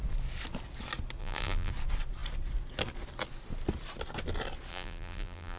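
A shovel digging into the dirt floor of a pit: a run of irregular scrapes and crunches as the blade is pushed in and soil is lifted.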